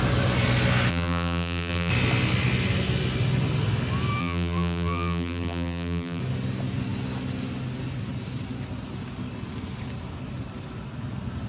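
Steady outdoor background rush with a low hum underneath, and three short high chirps about three and a half to four and a half seconds in.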